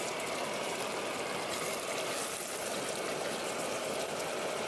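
Chicken karahi sizzling and bubbling in the pot in its last stage of cooking: a loud, dense, steady crackle.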